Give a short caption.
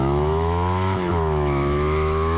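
Modified Honda CB single-cylinder four-stroke motorcycle engine, a bored and stroked build (70 mm stroke, 65 mm piston), accelerating hard from a standing start.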